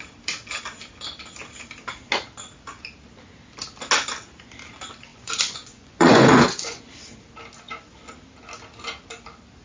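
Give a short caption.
Hard plastic clicks, knocks and rattles of a large Lego model being handled and moved on a table: two longer rattles.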